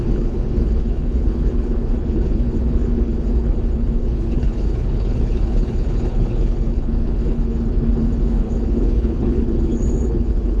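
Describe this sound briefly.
A 1969 GMC 2500 pickup's inline-six engine running steadily at cruising speed, with road rumble, heard from inside the cab.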